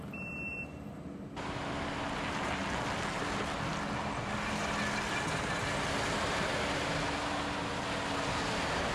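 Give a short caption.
Kubota SVL95-2S rubber-tracked skid steer with its 96 hp Kubota diesel running steadily as it drives about.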